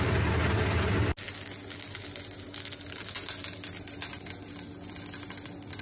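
A pot of tom yum soup bubbling on the hob, a loud steady rush that cuts off about a second in. Then an omelette frying in oil in a pan, a quieter crackle of small pops that stops near the end.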